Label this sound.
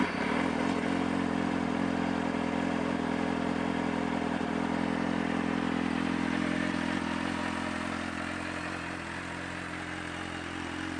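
motorcycle engine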